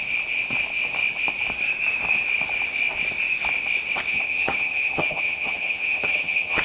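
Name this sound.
chicken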